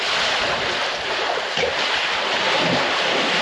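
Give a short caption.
Sea water rushing and splashing against the bow of a Leopard 45 sailing catamaran's hull as it moves through the sea, with wind buffeting the microphone. A steady wash of noise with no engine tone.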